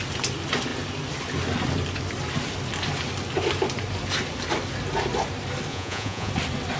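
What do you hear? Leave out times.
Beef pieces slow-frying in mustard oil in a karahi, sizzling with scattered sharp crackles, while a wooden spatula stirs and scrapes through the meat. This is the low-heat bhuna stage, where the meat browns dark without burning the spices.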